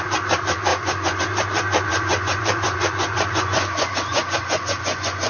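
Fodder chaff cutter with a large flywheel running under power and chopping green fodder: a fast, even chopping at about eight cuts a second over a steady low hum.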